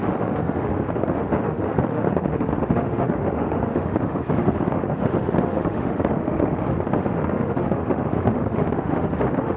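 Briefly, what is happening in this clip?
Steady wind noise buffeting the microphone, over the rush of water and spray along the hull of a Farrier F-82R trimaran sailing at about 10 knots.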